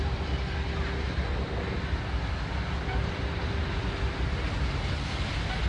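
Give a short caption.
Steady vehicle rumble, loud and even throughout.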